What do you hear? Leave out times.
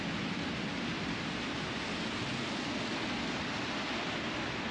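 Heavy rain falling on an umbrella and wet city pavement, a steady hiss, with the swish of cars on the wet street.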